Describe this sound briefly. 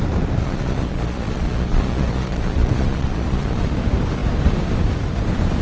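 Wind buffeting the microphone over breaking ocean surf: a steady rumble, heaviest at the low end.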